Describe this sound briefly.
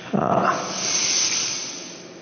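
A person's breath noises close to the microphone.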